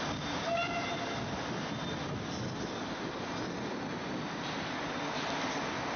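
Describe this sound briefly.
A pair of DB class 642 Desiro diesel multiple units running steadily as they shunt at low speed.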